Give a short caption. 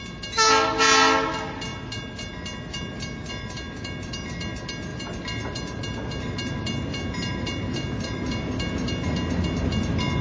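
Railroad crossing warning bell ringing in a steady, rapid rhythm while a Fillmore & Western Railway locomotive approaches, sounding its horn.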